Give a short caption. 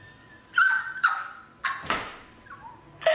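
A person laughing hard.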